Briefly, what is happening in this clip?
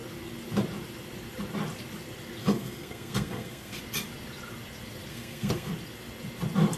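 Kitchen knife chopping through gizzard shad onto a plastic cutting board, cutting off the heads.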